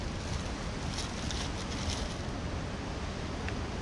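Wind buffeting the microphone with ocean surf behind it, as a steady low rumble and wash. A few faint crinkles of plastic zip-lock bags being handled come between about one and two and a half seconds in.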